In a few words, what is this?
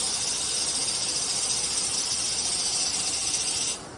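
machine hiss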